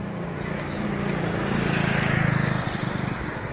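A motor vehicle's engine running as it passes along the road, growing louder to a peak about two seconds in and then fading, over the hiss of tyres on the road.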